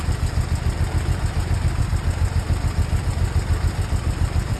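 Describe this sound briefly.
Old Bedford tip truck's engine idling steadily with an even, rapid low pulsing.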